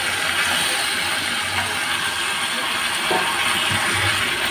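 Raw chicken pieces sizzling as they land in hot oil and frying onions in a small pressure cooker: a steady crackling hiss. There is a brief knock near the end.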